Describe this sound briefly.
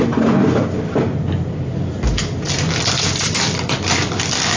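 A trading card pack's shiny plastic wrapper being handled, crinkled and torn open, with a cardboard hobby box handled alongside.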